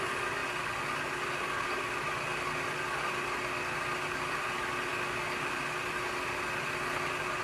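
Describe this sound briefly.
Bridgeport 2J vertical mill's spindle running steadily while a 13/64-inch drill bit cuts a through-hole in a steel bar, a steady machine hum and whine over the cutting noise.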